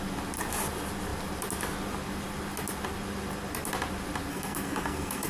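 Computer mouse clicking irregularly, about one or two clicks a second, each click placing a track point on a map, over a low steady hum.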